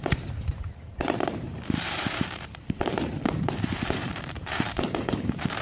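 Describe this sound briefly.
Aerial fireworks firing and bursting in quick succession: a steady run of sharp bangs with crackle between them.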